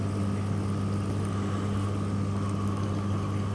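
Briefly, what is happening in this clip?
Steady low electric hum of reef aquarium pumps, with a fainter higher whine above it.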